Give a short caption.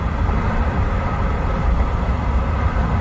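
Steady noise inside a moving car's cabin: a low, even rumble of tyres on the road and the engine, unchanging throughout.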